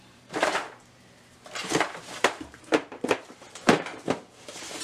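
Shoes and cardboard shoe boxes being handled: a brief rustle, then a run of sharp knocks and clicks with rustling in between as boxes and shoes are moved about.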